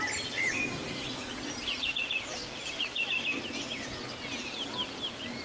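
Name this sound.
bird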